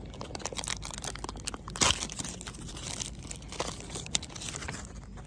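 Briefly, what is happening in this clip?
A cardboard medicine box of vials being handled and opened.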